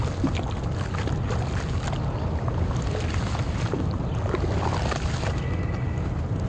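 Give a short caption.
Wet clay being squeezed and kneaded by hand in a basin of muddy water: steady sloshing and squishing with small splashes and gritty crackles.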